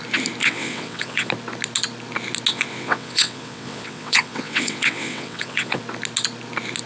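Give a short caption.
Crunchy food being bitten and chewed.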